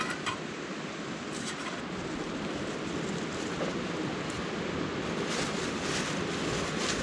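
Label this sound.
camp gear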